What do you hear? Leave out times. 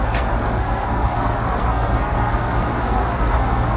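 Mahindra Thar 4x4 on the move: a steady low engine and road rumble while driving.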